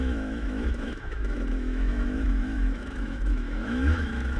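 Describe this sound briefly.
Engine of a SmartCarb-equipped KTM dirt bike running under load as it climbs single track, its pitch rising and falling constantly with the throttle.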